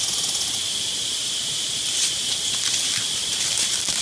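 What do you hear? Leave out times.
Footsteps and rustling on forest leaf litter and twigs as a person walks in and kneels down, with scattered sharp snaps and crackles.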